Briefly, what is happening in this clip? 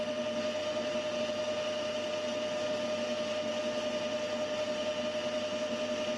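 Metal lathe running with a steady whine while a boring bar bores out a bearing housing to 30 mm.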